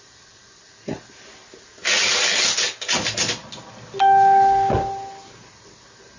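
A burst of rustling and clattering, then a single clear ding that rings out and fades over about a second and a half, with a click near its end.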